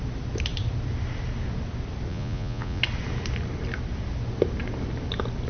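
Close-miked chewing of soft tiramisu cake: scattered small clicks and smacks of the mouth.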